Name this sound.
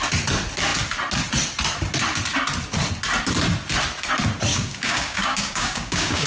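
dog claws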